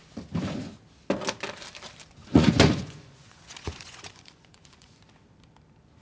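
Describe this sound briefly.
Papers and plastic evidence bags being handled at a desk: rustling and crinkling.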